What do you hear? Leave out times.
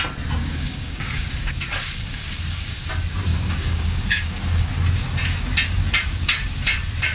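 Metal spatula chopping and scraping taco meat on a flat steel griddle, a series of sharp clacks over a steady sizzle.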